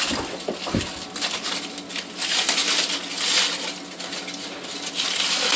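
Aluminium foil crinkling in irregular crackly bursts as it is peeled and unwrapped by hand from a small plastic tub, with a soft knock about half a second in.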